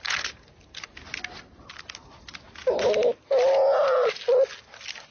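Black bear cub's claws scratching and clicking on tree bark as it climbs down the trunk, then three short calls from the cub a little after two and a half seconds in, the middle one the longest.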